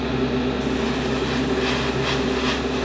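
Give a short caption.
Spray-booth extraction fan running with a steady hum.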